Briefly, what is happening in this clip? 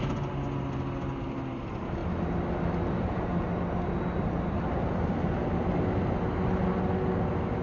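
Car engine and road noise heard from inside the cabin while driving.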